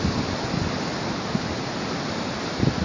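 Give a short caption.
Wind blowing over a phone microphone: a steady rush.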